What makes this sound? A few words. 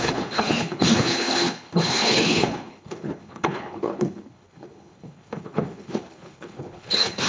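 cordless drill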